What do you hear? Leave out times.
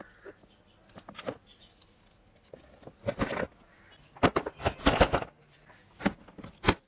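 Irregular knocks, clacks and rattles of hard plastic parts and tools being handled while a children's ride-on electric jeep is assembled, with some sharp single clicks and short clattering runs.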